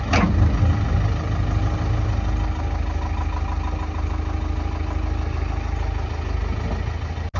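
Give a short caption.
Diesel engines of a JCB 3DX backhoe loader and a tractor running steadily at work.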